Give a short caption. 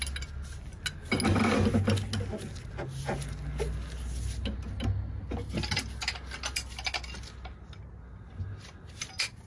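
Pipe wrench clanking and scraping on a threaded steel gas pipe as it is unscrewed from a furnace gas valve. A few sharp clanks come early.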